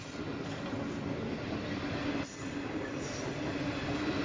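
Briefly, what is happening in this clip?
Stainless-steel passenger carriages of a long train rolling past close by. The wheels and rails make steady noise with many clicks, and brief high-pitched wheel squeals come back again and again.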